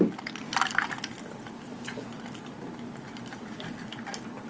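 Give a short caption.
Eating snow crab legs: chewing and wet mouth sounds, with scattered sharp cracks and snaps as the shells are pulled apart by hand.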